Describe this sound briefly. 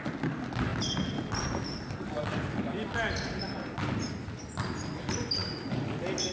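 Basketball game sounds echoing in a gymnasium: a ball bouncing on the hardwood floor, sneakers squeaking, and voices of players and spectators.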